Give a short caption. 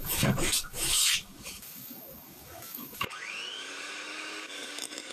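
A plastic dough scraper presses and cuts through soft dough on a board, giving a few sharp knocks.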